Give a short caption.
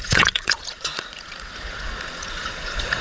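Sea water sloshing and gurgling around a camera at the waterline that dips under and surfaces, with a few sharp splashes.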